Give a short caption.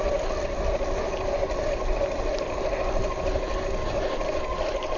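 Electric bike's Alba 500-watt motor kit whining steadily at cruising speed on asphalt, with tyre hiss and wind rumble on the microphone.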